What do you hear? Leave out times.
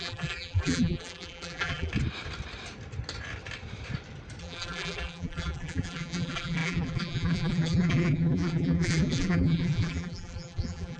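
Bicycle ridden along a concrete road: a low, swelling rumble of tyres and wind on the microphone, with scattered clicks and rattles from the bike's chain and mechanism throughout.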